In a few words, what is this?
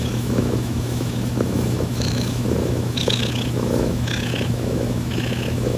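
cat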